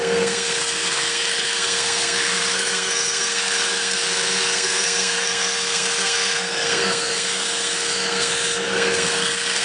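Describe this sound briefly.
A drill-driven 2-inch sanding disc rubbing and scratching against the inside of a mimosa bowl turning on the lathe, the drill's whine gliding up and down in pitch. Underneath, a dust collector runs with a steady hum, having just come up to speed.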